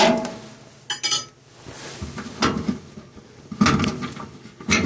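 Microwave turntable parts, the roller ring and centre hub, being lifted out of the oven cavity and set down: about five sharp clinks and knocks, each ringing briefly, with a short rattle a little over half a second in.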